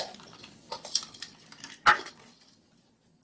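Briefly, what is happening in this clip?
A handful of short clatters and clinks of hard objects.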